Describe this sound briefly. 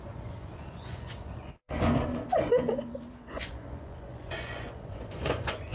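Metal spatula knocking and scraping against the steel wall of a gas tandoor as baked flatbreads are pried off. There are scattered clinks and knocks.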